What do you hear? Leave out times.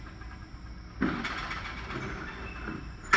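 Pig farrowing barn ambience.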